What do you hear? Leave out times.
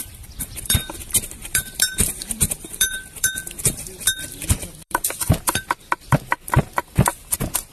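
A knife chopping fresh herbs and garlic on a wooden cutting board, in quick knocks.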